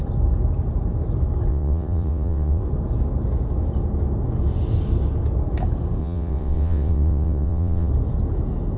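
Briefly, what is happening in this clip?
Steady low rumble of a car driving, road and engine noise heard from inside the cabin.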